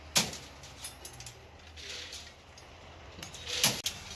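Steel rebar being handled and tied with wire: two sharp metallic clanks, about half a second in and near the end, with lighter metallic clicking between them, over a steady low hum.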